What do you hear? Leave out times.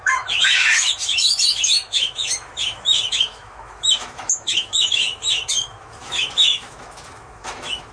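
A group of lovebirds chirping and chattering in rapid, high-pitched bursts, with a few denser spells of calling.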